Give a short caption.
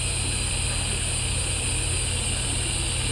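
Steady high-pitched buzzing of insects in the trees over a low steady rumble.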